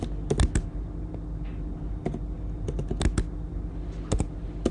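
Keys being typed on a computer keyboard: a dozen or so sharp clicks in small irregular clusters, over a faint steady hum.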